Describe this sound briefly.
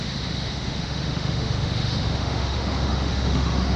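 Forest insects droning steadily at a high pitch.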